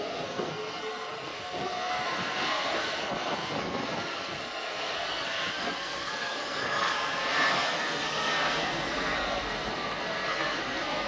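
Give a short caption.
Airbus A300's twin turbofan engines running as the airliner taxis and turns onto the runway.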